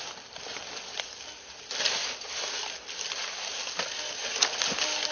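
Dry leaf litter crunching and rustling underfoot and under a metal detector's coil as it is walked and swept over the forest floor, with scattered sharp crackles.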